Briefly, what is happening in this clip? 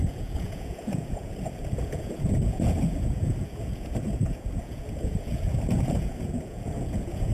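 Wind buffeting the microphone of a small boat drifting at sea, with water slapping against the hull in uneven gusts and a few short knocks.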